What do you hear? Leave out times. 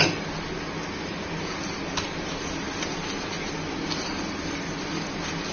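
Glass dishes knocking as they are handled and set down.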